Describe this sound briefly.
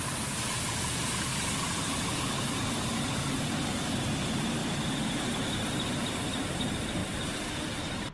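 British Rail Class 20 diesel locomotive working hard.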